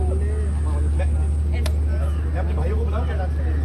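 A steady low engine rumble under faint chatter of voices, with one sharp click a little before two seconds in.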